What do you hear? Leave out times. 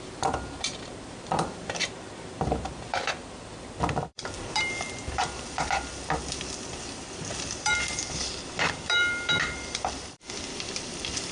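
Rice-cake sticks frying in melted butter in a ceramic-coated pan: a sizzle that builds up, with many sharp clicks and taps of tongs against the pan as the pieces are set down and turned, some taps leaving a brief ringing tone.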